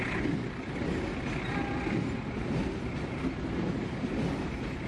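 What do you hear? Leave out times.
Container freight train's flat wagons rolling past: a steady rumble of steel wheels on the rails with rapid clacking.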